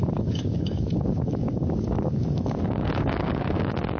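Wind buffeting the microphone in a steady low rumble, with people's voices talking over it.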